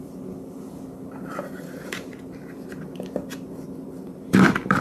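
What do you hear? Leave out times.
Plastic Play-Doh Fun Factory press being handled on a stone table top.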